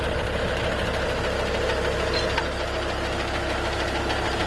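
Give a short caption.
Massey Ferguson tractor's diesel engine running steadily under load, driving the shaft and belt pulleys of two tubewell pumps, with water gushing from the pump outlet pipe.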